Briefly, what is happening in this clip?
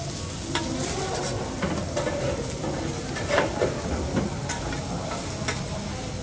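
Food sizzling on a teppanyaki griddle, with the sharp clicks of a metal spatula striking the hot plate several times.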